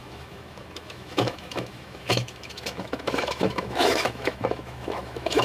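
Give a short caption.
Cardboard shipping box handled and opened by hand: irregular taps, knocks and rustles of the cardboard flaps and sides.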